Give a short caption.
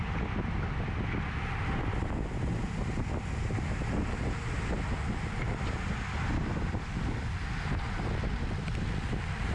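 Steady, loud wind noise rushing over the microphone of a camera mounted on a road bike riding at about 25 mph, with road noise from the tyres underneath.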